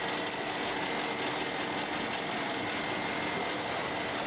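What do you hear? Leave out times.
Steady, loud running noise of rice-husk-fired steam boiler machinery, with a few steady hums.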